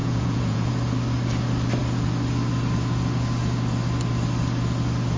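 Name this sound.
snap ring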